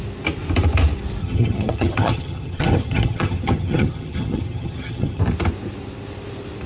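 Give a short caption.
A hard disk and a DVR's sheet-metal cover being handled and fitted together by hand.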